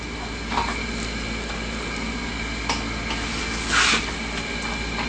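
A few light clicks and taps from objects being handled on a workbench, with one louder scrape about four seconds in, over a steady low electrical hum.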